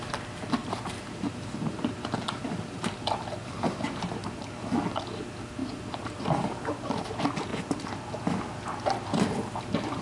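A horse chewing an apple, with irregular wet crunches and clicks of his teeth.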